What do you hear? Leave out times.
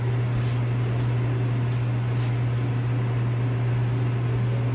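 Steady low hum of a kitchen appliance's fan motor.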